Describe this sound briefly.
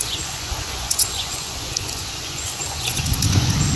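Boiled crawfish being cracked, peeled and eaten by hand: scattered short snaps and smacks.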